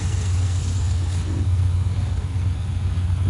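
Vehicle engine idling with a steady low hum.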